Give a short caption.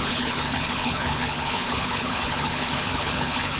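Sawmill band saw running and ripping a hardwood plank: a steady machine drone and whine of the blade cutting through the wood, at an even level throughout.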